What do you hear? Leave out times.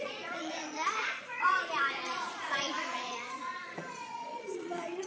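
Children playing in an indoor play structure, their high voices shouting and squealing without a break.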